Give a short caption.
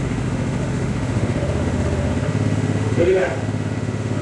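1969 Honda CT90's small single-cylinder four-stroke engine idling steadily, running cold with the choke off.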